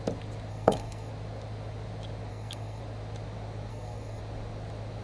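Two sharp clicks about half a second apart, then a few faint ticks, as a small plastic RC shock and its shock tool are picked up and handled, over a steady low hum.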